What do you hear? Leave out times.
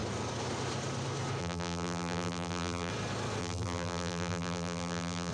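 A lash-up of diesel-electric freight locomotives running hard as they climb the grade, with a steady low engine drone over wheel and rail noise.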